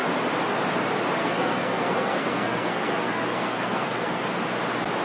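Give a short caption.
Steady static hiss from a radio receiver with no station transmitting, the noise cut off below the low bass like a radio's audio.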